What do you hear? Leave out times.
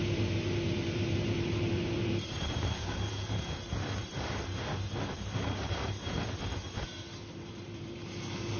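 Sliding-table panel saw running steadily, cutting 18 mm MDF. Two passes through the board add a rougher, high whining sound.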